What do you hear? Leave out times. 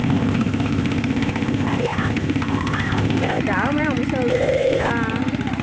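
A small engine running steadily at an even speed throughout, with indistinct voices talking over it.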